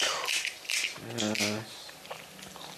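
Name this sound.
puri shell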